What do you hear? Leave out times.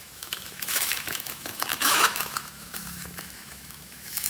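Zippers on small silicone coin purses being pulled open, and small plastic toys being handled: scattered short zipper rasps, rustles, and light clicks and taps.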